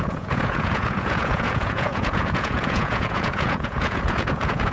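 Wind buffeting the microphone aboard a motorboat under way, over the steady noise of the boat's engine and its hull running through the water.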